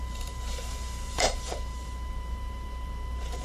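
Cardboard-boxed Funko Pop figures being handled: faint rustling and one sharp knock about a second in.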